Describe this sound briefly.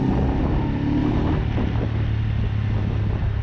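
BMW R27's 250 cc single-cylinder four-stroke engine running under way.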